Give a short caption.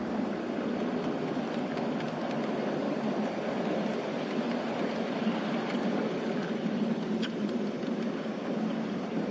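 1-inch-scale Alco RS3 diesel-electric model locomotive running along the track.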